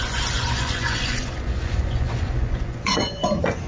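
Water pouring into a stainless steel pot of soybean sprouts, stopping after about a second and a half. About three seconds in, the pot's stainless steel lid is set on with a few sharp metallic clinks and a brief ring.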